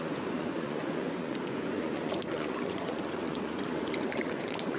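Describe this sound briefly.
Steady rush of a flowing trout stream, with a few light clicks and taps on top.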